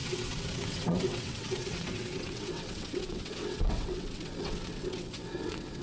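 Water droplets sizzling on a hot cast iron griddle, a steady hiss that slowly dies down; the sizzle shows the griddle is hot enough for pancakes. Two brief knocks, the louder one about three and a half seconds in.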